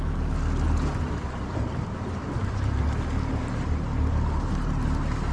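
Twin outboard motors running at slow trolling speed, a steady low hum under the rushing wash of the boat's wake.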